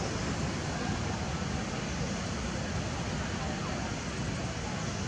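Steady outdoor background rumble and hiss, with no distinct calls or knocks standing out.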